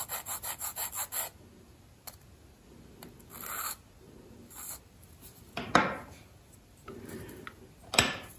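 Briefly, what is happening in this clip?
Small needle file rasping lightly across the edge of a photo-etched brass porthole, filing down the attachment tab. A quick run of about a dozen short strokes.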